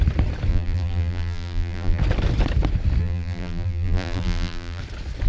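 Mountain bike rolling along a trail: a constant low rumble of wind buffeting the microphone, with rapid clicks and rattles from the tyres and bike over the rough ground.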